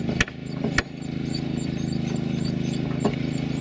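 Hand-cranked, chain-driven manual rail drilling machine boring through a steel rail: sharp knocks about twice a second, then from about a second in a steady low churn of the drill bit cutting.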